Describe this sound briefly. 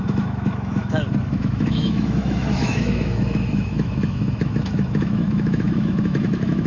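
Yamaha RX two-stroke single-cylinder motorcycle engine running steadily at idle. Later, with the rider aboard, the engine pulls away.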